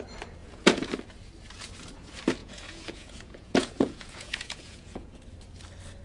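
A handful of sharp knocks and clicks, irregularly spaced, with some rustling, the loudest about half a second and half a second in.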